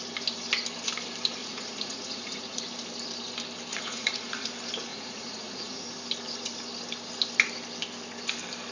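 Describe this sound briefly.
Battered chicken wings deep-frying in hot peanut oil.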